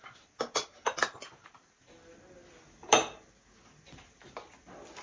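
Plates, small glass bowls and cutlery clinking and clattering as they are gathered up and stacked, in a run of short knocks with the loudest clatter about three seconds in.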